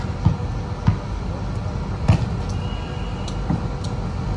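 A volleyball being struck or bounced, making several short sharp thuds over a steady low background. The loudest thud comes about two seconds in.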